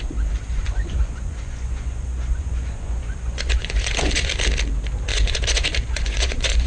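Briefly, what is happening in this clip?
A 3x3 speedcube being turned by hand during blindfolded execution: rapid runs of plastic clicking from the layer turns, in bursts with short pauses between them.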